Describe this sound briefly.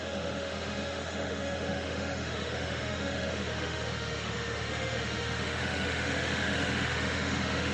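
Sonalika tractor's diesel engine running steadily under load, with its rotary tiller churning through flooded paddy mud.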